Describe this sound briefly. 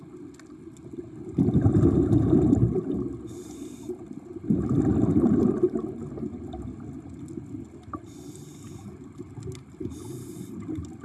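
Low, muffled underwater water noise that swells and fades several times, with a few faint crackles.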